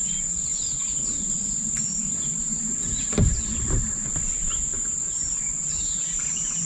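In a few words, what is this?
insects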